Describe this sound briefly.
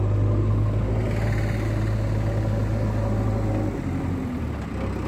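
JCB backhoe loader's diesel engine running steadily while it moves a loaded front bucket, its engine note dropping and rising with the work.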